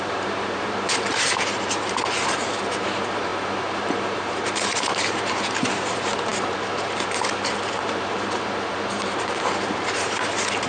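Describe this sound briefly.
Pages of a glossy CD-album photobook being turned and handled by hand: short paper rustles and flicks.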